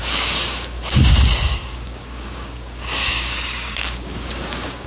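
Soft breaths close to the microphone, with a dull low thump about a second in and a single sharp click about four seconds in.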